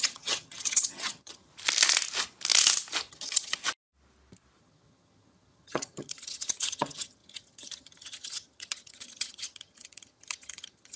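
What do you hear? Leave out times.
Slime squeezed, stretched and poked by hand close to the microphone, in several separate takes: squelching with quick crackling and popping of trapped air bubbles.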